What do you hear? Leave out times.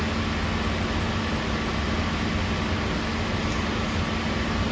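Sydney Trains K set double-deck electric train running between stations, heard from inside the carriage: a steady low rumble with an even hum over it.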